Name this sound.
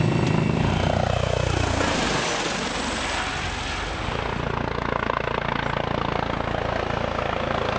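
helicopter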